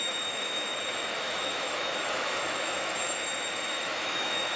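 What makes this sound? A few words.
jet engine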